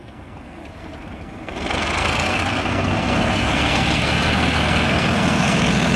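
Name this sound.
diesel locomotive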